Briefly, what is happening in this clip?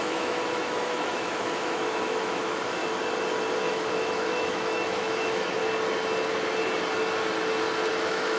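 Bobcat loader running steadily, heard from inside its cab.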